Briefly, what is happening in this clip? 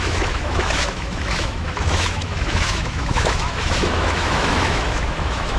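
Wind rumbling on the microphone over surf washing on a sandy beach.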